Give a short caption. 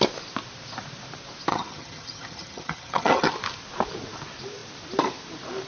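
Tennis ball knocks on a hard court: sharp, irregular clicks of the ball bouncing and being struck by racket strings, with a few louder strikes, and the scuff of players' shoes.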